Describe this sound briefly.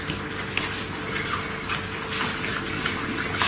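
Czechoslovakian wolfdog puppies eating from a shared bowl: many small, irregular clicks of chewing and lapping.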